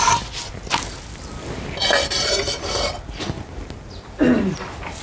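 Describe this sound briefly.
Metal utensils clinking and scraping against an iron tawa and steel dishes.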